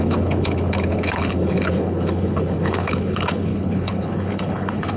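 Irregular sharp clicks and crackles, a dozen or so, the loudest about a second in and near three and a half seconds in, over a steady low hum.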